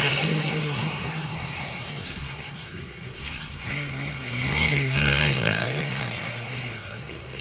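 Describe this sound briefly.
Motocross dirt bike engines revving as riders come through a dirt corner one after another. The engine note rises and falls with each throttle change and swells as each bike passes, several times over.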